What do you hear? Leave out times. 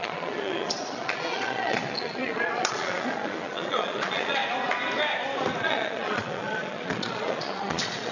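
Basketball game in a gym: a ball bouncing on the court and players' feet, under steady voices from players and spectators, all echoing in the hall.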